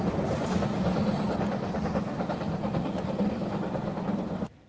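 A steam-hauled train running, heard from on board: a steady, loud rumble of the train on the rails. It cuts off suddenly near the end.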